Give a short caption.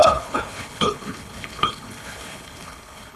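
A man's short mouth sounds after a meal: a few separate clicks and smacks.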